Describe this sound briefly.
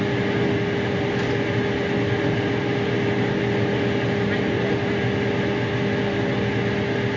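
Kitchen range-hood exhaust fan running above the stove: a loud, steady whooshing rush with a constant motor hum.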